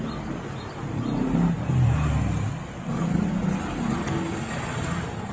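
A motor vehicle engine running close by, swelling louder twice as it revs, over the background of a busy market.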